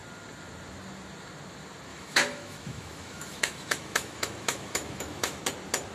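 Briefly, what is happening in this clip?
Hammer striking a fixing on the clip that holds a plastic downpipe to the wall. There is one hard blow.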